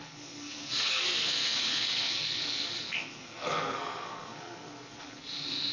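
A man breathing heavily over a steady low room hum, with a loud breath about a second in, a short click a couple of seconds later, and another softer breath after it.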